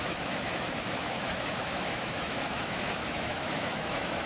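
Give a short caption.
Waterfall, heavy white water pouring over rock: a loud, steady rush of falling water.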